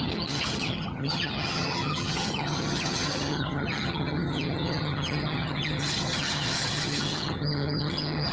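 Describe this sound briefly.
Free-range chickens clucking.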